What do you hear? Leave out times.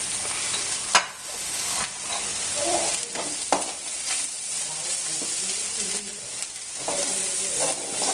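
Vegetables sizzling and frying in a pan as they are stirred, with beetroot and carrot just added.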